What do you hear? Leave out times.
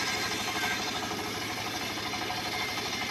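Homemade circular sawmill ripping a timber plank lengthwise, the saw blade cutting through the wood over the steady, rapidly pulsing running of the engine that drives it.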